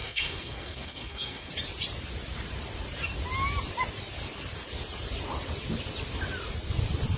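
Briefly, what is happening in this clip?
Birds calling in the surrounding trees: short, scattered chirps and a few shrill, quick high calls, over a low rumble of wind or handling on the microphone.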